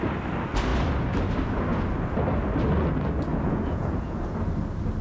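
Loud thunder rolling on after a lightning strike, a deep rumble throughout with a sharp crack about a second in. Rain falls underneath.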